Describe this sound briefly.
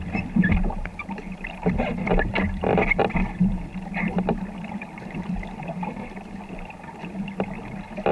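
Crew paddling a 24-foot war canoe: repeated paddle strokes splashing into the water, with water rushing along the hull.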